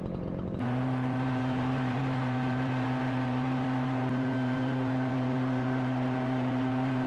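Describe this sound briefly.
Stump grinder's gasoline engine running at a steady high speed.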